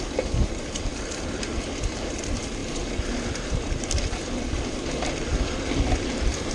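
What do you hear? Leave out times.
Wind rushing over a bicycle rider's action-camera microphone, with gusty low buffeting, the hiss of tyres on a paved path and occasional light clicks.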